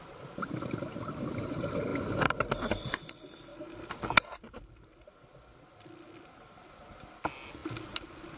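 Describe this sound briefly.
Scuba diver breathing through a regulator underwater.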